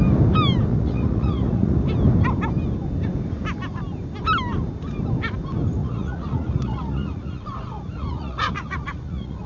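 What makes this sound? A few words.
bird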